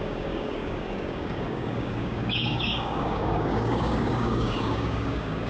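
Road traffic and rolling rumble picked up by a chest-mounted action camera on a bicycle in a city bike lane, with a vehicle passing loudest about four seconds in. Short high chirps come in pairs twice, about three seconds apart.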